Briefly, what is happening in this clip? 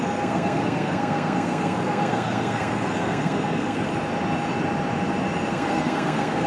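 Jet engines of a Boeing C-32A (military Boeing 757-200) with Pratt & Whitney PW2040 turbofans, running as the aircraft lines up and rolls for takeoff.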